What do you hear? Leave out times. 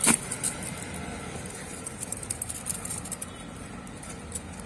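Light scratching and clicking from a hamster in a cardboard tube as the tube is handled.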